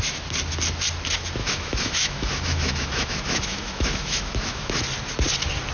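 White coloured pencil scratching on Canson Mi-Teintes paper, with quick short back-and-forth strokes as the cross of a star is drawn over the coloured background.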